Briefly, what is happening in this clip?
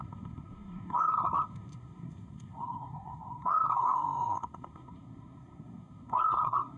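Zebra dove (perkutut) cooing.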